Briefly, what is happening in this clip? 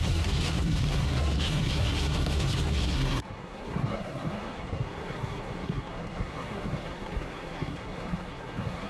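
Heavy rain pelting the car, loud and dense with a low rumble underneath.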